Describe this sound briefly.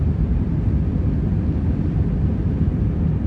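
Steady deep cabin rumble of a British Airways Airbus A320-232 in flight, its IAE V2500 engines and the airflow heard from inside the cabin by the window.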